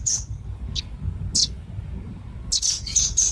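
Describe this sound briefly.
Velvet-fronted nuthatch calls.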